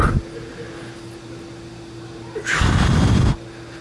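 A man breathing hard during an exercise hold: a short, forceful breath right at the start and a longer, noisy exhale about three seconds in.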